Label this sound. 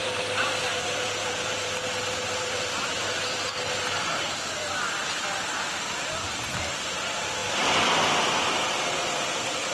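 street traffic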